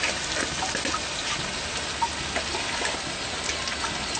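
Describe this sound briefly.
Onions and spices frying in oil in a wok, a steady crackling sizzle.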